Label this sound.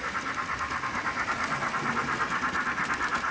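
model train sound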